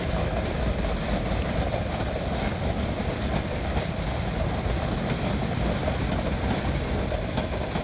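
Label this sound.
train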